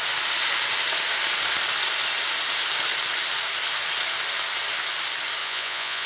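Chopped mixed vegetables sizzling in hot spiced oil in a kadhai, a steady hiss just after they have been tipped into the pan.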